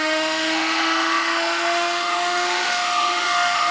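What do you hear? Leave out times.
Nissan Laurel's engine held at high revs during a burnout, its tyres spinning on the pad. The revs drop briefly and climb back up several times.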